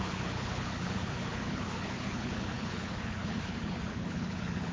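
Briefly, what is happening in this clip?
Jet airliner engines running.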